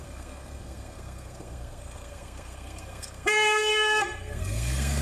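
A single steady car horn toot, under a second long, about three and a half seconds in, over a low traffic rumble. Near the end a vehicle engine hum rises and then falls in pitch.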